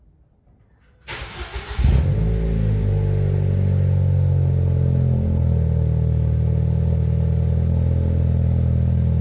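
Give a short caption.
Ford Fiesta ST engine cold-started.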